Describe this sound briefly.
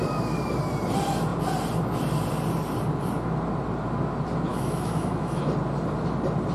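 Kintetsu Series 21 electric train running, heard from the cab: steady wheel-on-rail rumble and motor hum.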